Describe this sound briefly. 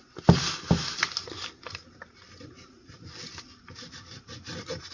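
A metal click pen writing on crumpled wrapping paper: faint scratching of the tip mixed with paper crinkling and rustling.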